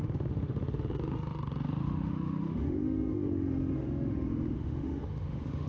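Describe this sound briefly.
Single-cylinder two-stroke engine of a 2019 Beta 300RR Race Edition enduro bike, heard from the bike itself while it is ridden on a dirt trail.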